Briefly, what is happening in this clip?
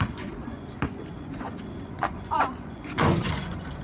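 Basketball being dribbled on asphalt pavement.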